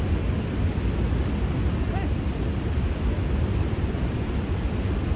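Niagara's Horseshoe Falls: the deep, steady rush of a huge volume of falling water, heaviest in the low end and unbroken throughout.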